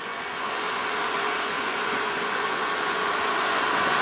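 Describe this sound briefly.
Crawler rice combine harvester with its engine running steadily, growing louder as it drives closer.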